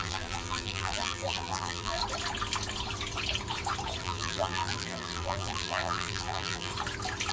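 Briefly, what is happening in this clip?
Water trickling and dripping steadily, a dense, even patter with a faint steady hum underneath.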